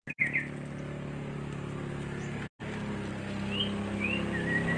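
Hot oil sizzling as fritters deep-fry, under a steady low motor hum that grows a little louder in the second half, with a few short bird chirps.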